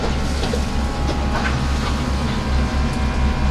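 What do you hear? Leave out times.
Steady low rumble and hiss of restaurant-kitchen machinery.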